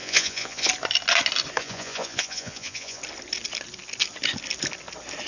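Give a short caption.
Handling noise close to the microphone: irregular rustling and scattered clicks as the camera is moved about.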